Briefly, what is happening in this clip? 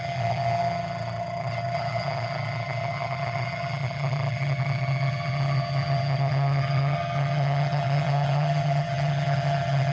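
Skip Barber formula car's engine heard onboard, running at steady moderate revs.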